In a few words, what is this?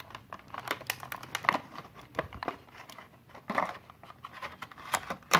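plastic packaging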